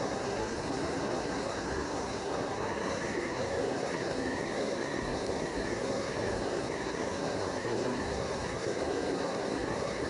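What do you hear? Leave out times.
Steady rushing of river water spilling over a low concrete weir, an even unbroken sound.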